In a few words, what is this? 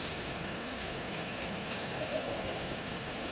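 insects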